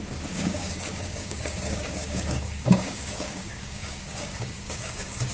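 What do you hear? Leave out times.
A black fabric waist bag being handled by hand: faint rustling and brushing of the fabric.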